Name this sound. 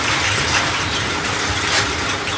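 fowl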